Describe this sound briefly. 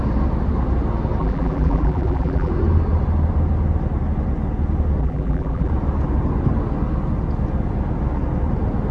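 Steady low rumble inside a car's cabin while the car stands still in traffic, with the engine idling.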